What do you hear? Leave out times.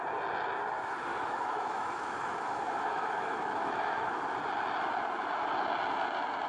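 An F-16 Fighting Falcon fighter jet's engine roaring as the jet flies past overhead: a steady rushing noise that grows a little louder.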